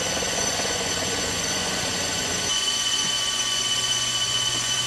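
Steady machinery whine: several high, steady tones over a low hum and a hiss, with the balance shifting about two and a half seconds in.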